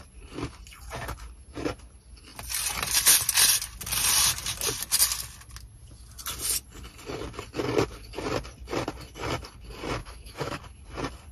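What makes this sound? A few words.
ice chewing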